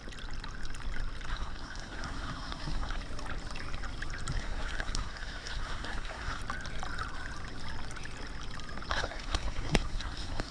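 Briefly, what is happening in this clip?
Water trickling and pouring from a clay pot fountain into a pond, with a bubbly splashing.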